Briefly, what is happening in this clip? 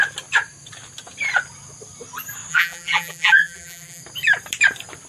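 Young red junglefowl calling.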